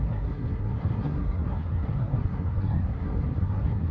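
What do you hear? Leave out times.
Cabin noise of a 2012 Acura MDX cruising on the highway: a steady low rumble of road and tyre noise.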